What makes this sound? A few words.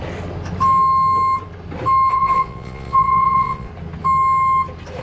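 reverse alarm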